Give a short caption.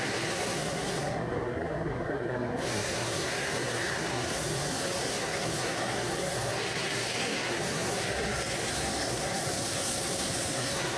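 A steady mechanical hum with a hiss over it, like a motor running at a constant speed, unchanging throughout.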